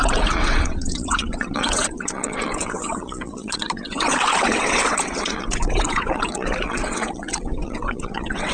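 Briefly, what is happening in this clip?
Kayak paddle strokes.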